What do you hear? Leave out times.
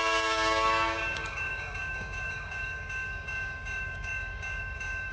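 Freight diesel locomotive's multi-chime air horn.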